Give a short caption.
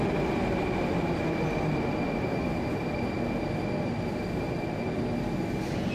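A Moscow metro train pulls into the station and brakes to a stop, its motor whine falling steadily in pitch.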